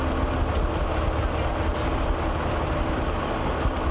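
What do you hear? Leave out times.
A motor running steadily: a low rumble with a steady hum over it.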